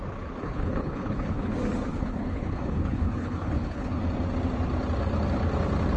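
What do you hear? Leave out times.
Iveco Stralis 350 hooklift truck's diesel engine idling steadily.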